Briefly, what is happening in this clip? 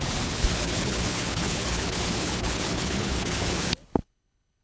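Videotape playback static.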